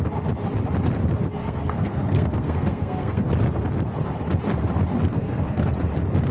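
Wind buffeting the microphone at the open door of a moving express passenger train, over the steady rumble of the coach running on the track, with scattered sharp clicks of wheels on rail joints.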